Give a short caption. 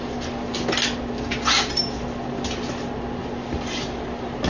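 Scattered faint knocks, clinks and scrapes of tools or metal parts being handled, over a steady low hum.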